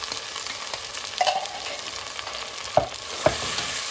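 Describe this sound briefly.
Ginger, garlic and green chilli paste sizzling in hot oil with browned onions in a nonstick pan, while a wooden spoon stirs and scrapes through it, with a few sharper knocks of the spoon against the pan.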